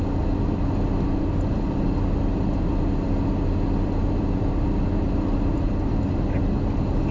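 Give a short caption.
MAN truck's diesel engine running at a steady, even pitch, with road noise, while the truck drives along.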